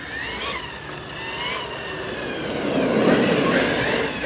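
Thunder Tiger EMTA radio-controlled monster truck's electric motor whining, its pitch rising and falling with the throttle. Its tyres scrabble across loose gravel, loudest about two and a half to three and a half seconds in.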